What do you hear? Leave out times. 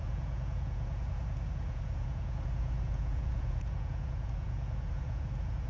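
Off-road vehicle driving over a rough mountain track: a steady low rumble of engine and drivetrain.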